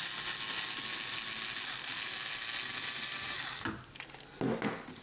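A Bosch cordless electric screwdriver runs steadily as it backs a screw out of the back of a TRS-80 Model III's case, then stops a little before four seconds in. A couple of sharp clicks follow.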